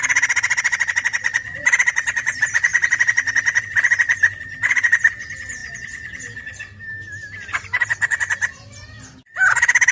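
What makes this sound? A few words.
laughingthrush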